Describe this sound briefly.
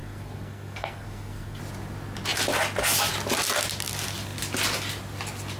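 Gloved hands handling an acrylic art panel and its clear acrylic stand.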